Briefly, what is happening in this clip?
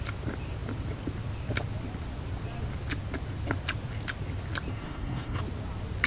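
A steady high-pitched insect drone from crickets or cicadas, with irregular sharp clicks and crunches of someone biting and chewing a crispy fried chicken drumstick.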